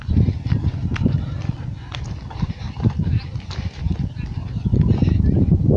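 Wind buffeting the microphone in an uneven low rumble, with a few faint sharp clicks.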